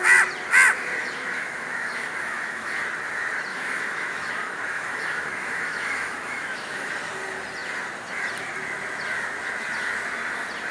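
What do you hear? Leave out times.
Harsh bird caws in short groups.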